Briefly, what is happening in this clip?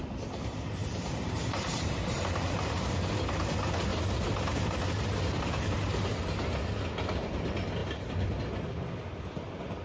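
A JR Shikoku 2700 series diesel limited express train passing.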